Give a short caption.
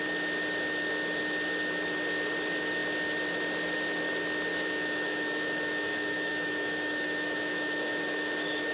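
Battery-powered model aircraft's electric motor and propeller running steadily at cruise, a constant whine over rushing propeller and air noise, picked up close by the onboard camera.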